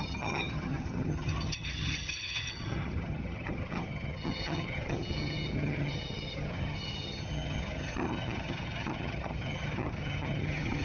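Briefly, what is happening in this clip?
Cast-iron dumbbell plates and metal bar parts clinking and knocking as they are set into a moulded plastic carry case. Behind them runs a steady low engine rumble with repeated short high beeps.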